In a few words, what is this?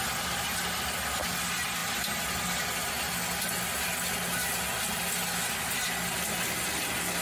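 bandsaw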